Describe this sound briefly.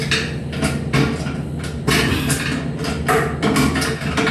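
Irregular clicks and knocks of hand-tool work on the bolts under a ceramic toilet tank, tightening the tank down onto its new gasket, over a steady low hum.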